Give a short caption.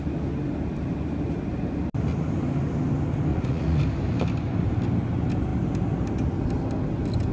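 Steady running noise inside a moving vehicle, a low rumble with a faint high steady whine.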